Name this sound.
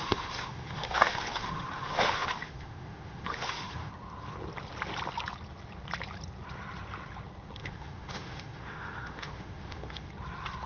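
mud splashing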